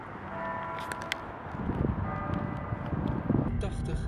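Car driving along a road, heard from inside the cabin: a steady low road and engine rumble, with a few faint clicks about a second in.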